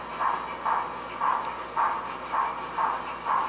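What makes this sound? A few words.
model steam locomotive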